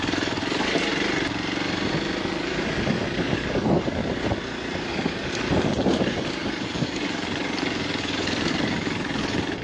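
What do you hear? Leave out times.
Motorcycle engine running while riding, with a rapid, rough pulsing.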